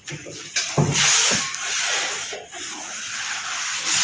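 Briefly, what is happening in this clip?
Wood being worked with a tool: a continuous rasping, rubbing noise.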